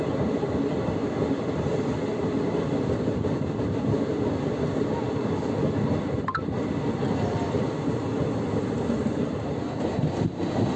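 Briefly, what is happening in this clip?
Indian Railways passenger train running, heard from on board: a steady rumble of coach wheels on the rails with clickety-clack.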